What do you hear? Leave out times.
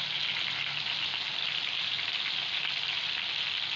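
Batter-coated prawns deep-frying in hot oil in a kadhai: a steady sizzle with many small crackling pops.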